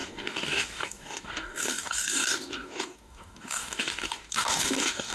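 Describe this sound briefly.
Two people biting into and chewing crisp unripe green plums close to the microphone: irregular sharp crunches of the firm fruit being bitten, with chewing between them.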